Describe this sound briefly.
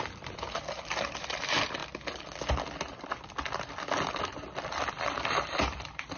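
Biscuit packet being torn open and crinkled by hand: a run of irregular crackles and rustles.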